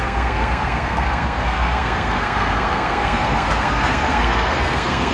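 Steady road traffic noise on a city street: a constant rumble of passing cars.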